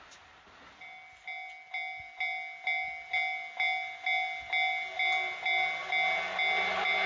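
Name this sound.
level crossing bell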